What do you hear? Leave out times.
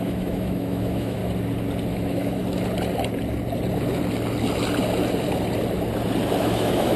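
A motorboat engine drones steadily out on the water over small waves washing against the rocks.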